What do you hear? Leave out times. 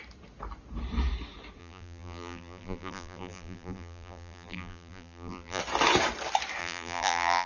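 A person biting into and chewing a croissant held in a paper wrapper.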